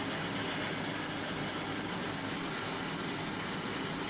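Small rice milling machine running steadily: a constant hum from its motor and milling rotor, under a dense even noise, as milled rice streams out of its outlet chute.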